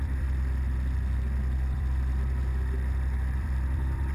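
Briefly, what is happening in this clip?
Engine and pusher propeller of a weight-shift microlight trike running steadily in flight, with wind rushing over the microphone.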